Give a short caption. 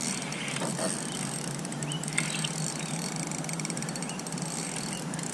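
Spinning fishing reel being wound in steadily, a fast fine ticking from the turning reel as a hooked fish is brought in.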